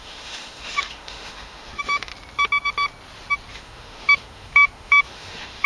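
Thracian metal detector sounding a series of short beeps of one pitch as its coil passes over a dug hole: a quick run of several beeps about two seconds in, then single beeps, signalling a metal target in the hole.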